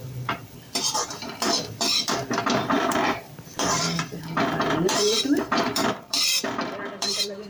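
A metal spatula scraping and clanking against a metal kadai, repeated irregular strokes as dry fried dal filling is scraped out of the pan.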